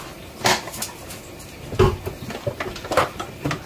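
Sharp clicks and knocks of plastic spice shakers being handled, a flip-top cap among them: four louder knocks at uneven intervals, with lighter clicks between.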